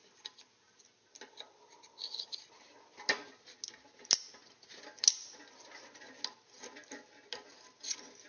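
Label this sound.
cordless drill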